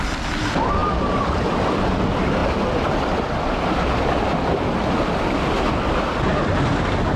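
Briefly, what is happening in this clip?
Sea waves washing on the shore, with wind rumbling on the microphone.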